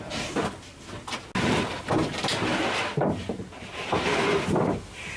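Large plywood sheet being tipped down and set flat onto wooden supports: several hollow wooden knocks and thuds with some scraping, the loudest a little over one and a half seconds in.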